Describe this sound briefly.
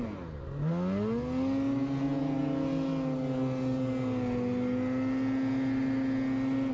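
Snowmobile engine held at high revs with the track spinning in deep powder as the rider tries to power out of being stuck.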